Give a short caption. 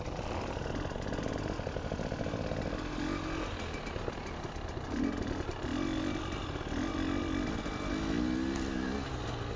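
KTM 300 EXC two-stroke enduro bike engine running under way on a trail ride, its pitch rising and falling as the throttle opens and closes.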